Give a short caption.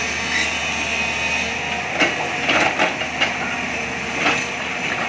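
Tracked excavator's diesel engine running steadily while it digs.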